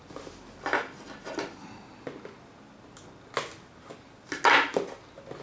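A spinning-reel cardboard box being opened and handled by hand: scattered light rustles and clicks of cardboard and packaging, with one louder rustle about four and a half seconds in.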